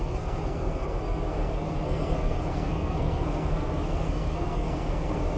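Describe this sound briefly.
Steady low rumble of a loaded container ship passing close by on a canal.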